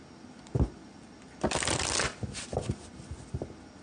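A deck of cards being shuffled: one brief burst of about half a second near the middle, with a soft thump before it and a few light clicks after.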